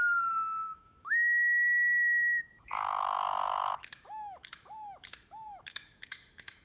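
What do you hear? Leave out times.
Campo troupial (corrupião) singing: clear whistled notes, some held steady and some slurring up and down, broken by a few loud harsh rasping notes and fast rattling trains of clicks.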